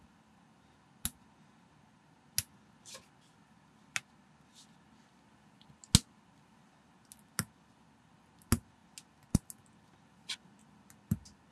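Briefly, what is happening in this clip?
Small plastic building bricks being handled and pressed together by hand.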